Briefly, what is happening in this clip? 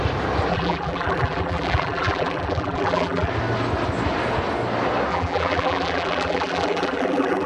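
Jet engine noise from KAI T-50B Golden Eagle jets flying a display pass overhead: a loud, steady rushing sound.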